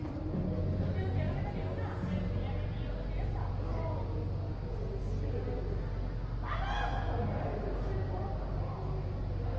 Ascolto il tuo cuore, città, I listen to your heart, city. Several chapters **SCROLL DOWN FOR ALL RECORDINGS** - Round midnight students college party again in the time of COVID19 Soundscape
"Round midnight students college party again in the time of COVID19" Soundscape
Chapter CXXXIV of Ascolto il tuo cuore, città. I listen to your heart, city
Saturday, October 3nd 2020, five months and twenty-two days after the first soundwalk (March 10th) during the night of closure by the law of all the public places due to the epidemic of COVID19.
Start at 11:49 p.m. end at 01:26 a.m. duration of recording 35’29”
Piemonte, Italia, 3 October 2020